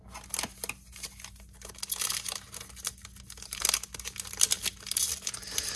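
Foil wrapper of an Upper Deck hockey card pack crinkling and tearing as it is ripped open by hand in a run of short, uneven rips. The pack is hard to rip open.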